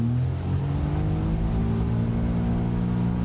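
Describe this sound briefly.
Sea-Doo Switch pontoon boat's engine accelerating hard at full throttle in sport mode.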